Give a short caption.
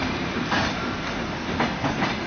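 EP1M electric locomotive and its passenger carriages approaching and passing.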